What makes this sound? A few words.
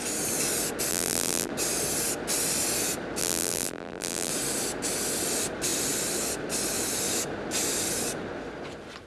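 sanding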